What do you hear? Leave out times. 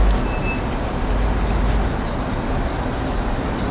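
Busy city-street traffic: a steady wash of buses and cars running.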